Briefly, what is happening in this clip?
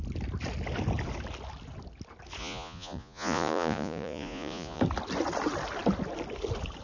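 Canoe being paddled: paddle splashes in the river water, with wind rumbling on the microphone.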